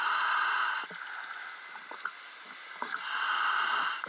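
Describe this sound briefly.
Underwater scuba breathing.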